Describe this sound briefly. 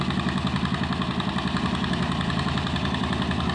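Antique John Deere two-cylinder tractor engine running steadily under load as it pulls a weight-transfer sled, with an even, rapid firing beat.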